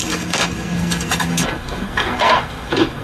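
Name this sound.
electrical connector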